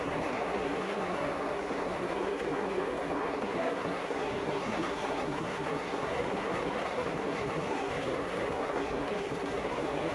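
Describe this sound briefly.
EMD WDP4B diesel locomotive (16-cylinder two-stroke engine) passing at speed.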